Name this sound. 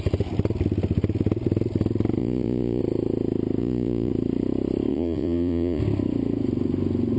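motorcycle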